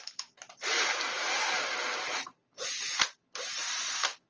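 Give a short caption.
Bosch GSR 12-2 cordless drill/driver motor run in repeated trigger pulls.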